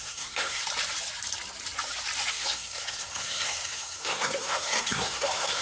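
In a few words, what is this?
pond water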